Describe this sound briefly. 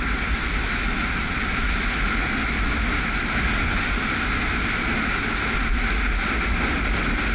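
Steady rushing of a water ski planing at speed over the wake of a towing motorboat, with heavy wind buffeting on the microphone.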